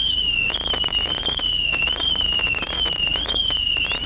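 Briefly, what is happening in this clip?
Marvel Fireworks Mini Missiles 225-shot missile cake firing: a near-continuous stream of whistling missiles, a high whistle wavering up and down in pitch over rapid crackling pops.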